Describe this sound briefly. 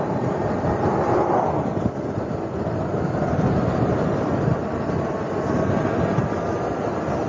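Modified Razor electric mini bike cruising at about 50 mph: steady wind rush and road noise with a faint steady whine.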